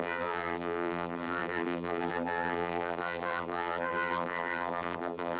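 A crowd of many people talking over one another in a steady, continuous chatter of overlapping voices.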